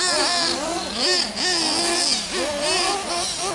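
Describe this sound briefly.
Several radio-controlled cars racing on a dirt track, their small engines revving up and down over one another.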